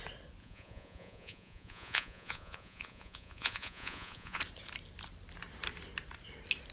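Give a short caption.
Plastic pieces of a Calvin's Puzzle 3x3x5 cube clicking and snapping as they are picked up and fitted back onto the cube during reassembly: scattered faint, irregular clicks.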